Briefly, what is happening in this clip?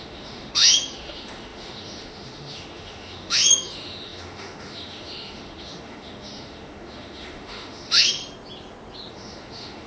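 Canary calling.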